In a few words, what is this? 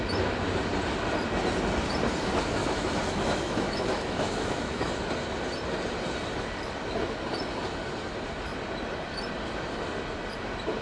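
freight train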